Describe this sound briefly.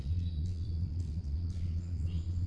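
Outdoor ambience: a steady high insect drone over a low rumble, with faint scattered bird chirps and small clicks.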